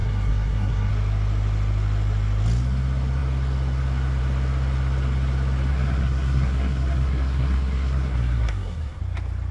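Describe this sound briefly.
Narrowboat engine running steadily.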